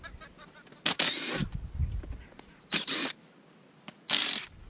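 Three short scraping rustles, each about half a second, as an old rubber car tyre is worked by hand and shifted on top of a wooden log stump. There are a few faint low bumps in between.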